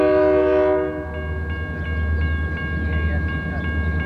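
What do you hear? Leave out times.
Diesel freight locomotive approaching and sounding its multi-chime air horn.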